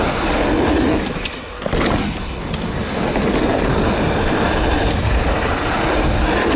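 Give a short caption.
Mountain bike riding fast down a dirt singletrack: tyres rolling over dirt and the bike rattling, with wind buffeting the microphone.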